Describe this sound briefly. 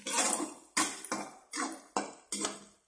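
A chicken egg knocked and cracked into a wok of frying quail eggs, with a few scattered scrapes.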